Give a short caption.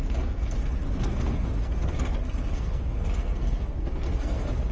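Heavy diesel engine running steadily with a low rumble.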